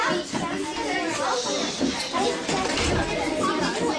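A class of young children chattering, several voices overlapping, with a few light knocks near the end.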